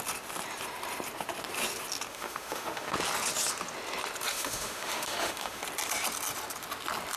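Fabric winter front cover rustling and scraping as it is worked through plastic grille slats by hand, with scattered small clicks and a short, louder rasp about three-quarters of the way through.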